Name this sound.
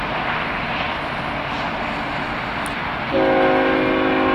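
train horn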